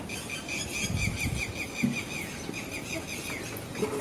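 A bird calling nearby: a fast run of short, falling chirps, about four a second, that stops shortly before the end.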